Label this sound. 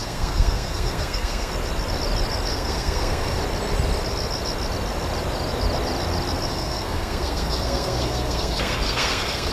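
insect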